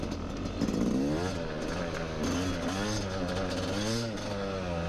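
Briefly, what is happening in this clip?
Yamaha dirt bike engine running under way, its pitch rising and falling over and over as the throttle is opened and closed.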